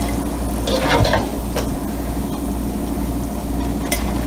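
Hot oil sizzling quietly in a wok around battered chicken pieces at the end of their second, crisping fry, as they are lifted out with a wire spider strainer. A brief scrape of the strainer comes about half a second in, with light clicks later.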